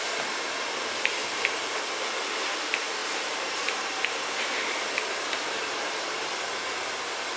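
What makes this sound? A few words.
face massage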